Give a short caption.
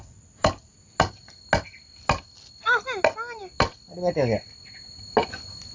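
Claw hammer driving a nail into a wooden plank.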